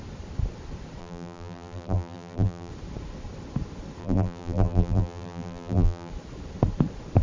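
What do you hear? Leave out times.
Irregular low thumps and bumps over a steady low rumble, the handling noise of a camera carried by hand.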